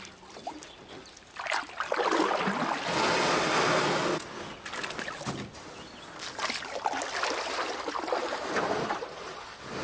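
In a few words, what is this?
water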